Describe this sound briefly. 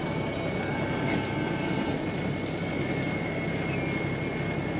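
Heavy diesel farm machinery running steadily under load: a deep engine drone with a thin high whine that drifts slightly down in pitch.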